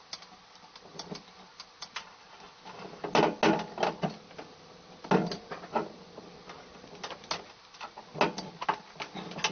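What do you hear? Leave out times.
Irregular metal clicks, clinks and knocks as a lawnmower-blade lamp's metal base and reel are handled on a steel workbench while the lamp flex is threaded and a screwdriver works inside the base. A few sharper knocks stand out.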